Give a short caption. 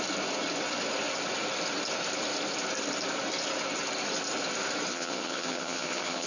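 Kitchen tap running steadily into the sink as fresh eggs are washed under it by hand, with a few faint clicks.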